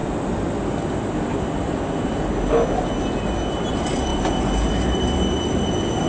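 Class 455 electric multiple unit pulling out of the platform, wheels rumbling steadily on the rails. A single short knock comes a little before halfway, and a thin high whine joins soon after.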